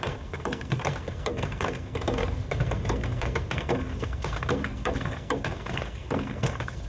Punto Franco Nord, Trieste, Italy - rain rops percussion
Punto Franco Nord, derelict workshop building, percussive rain drops falling on a bunch of metal pieces and plastic
(SD702, AT BP4025)